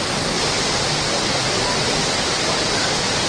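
Düden Waterfall pouring over a rock ledge into its pool: a steady, unbroken rush of falling water.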